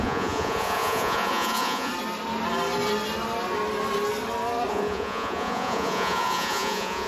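Several Formula 1 cars' 1.6-litre turbocharged V6 hybrid engines passing one after another through a corner, the engine notes overlapping and rising and falling in pitch as each car goes by.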